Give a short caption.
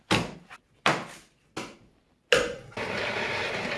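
A kitchen knife chops through an apple onto a plastic cutting board, with a dozen or so sharp chops.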